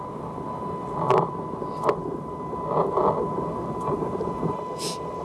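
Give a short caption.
Wind buffeting the phone microphone, a dense irregular rumble, with a few short knocks from the phone being handled and a faint steady tone underneath.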